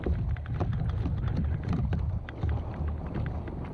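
Wind buffeting the microphone of a camera on a kayak at sea, a loud low rumble, with irregular knocks and clicks from a caught fish and fishing tackle being handled against the kayak.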